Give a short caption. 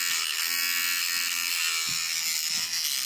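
Oral-B electric toothbrush running with a steady buzz while a long-tailed macaque bites and chews on the brush head; the pitch sags briefly now and then under the load.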